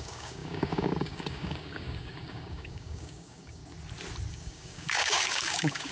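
Water sloshing quietly as a large sheepshead is lowered over the side of a kayak, then a sharp splash lasting under a second near the end as the fish is let go and swims off.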